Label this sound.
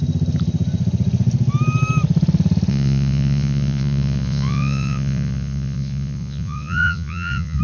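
animal call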